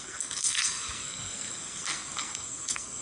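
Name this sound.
handling noise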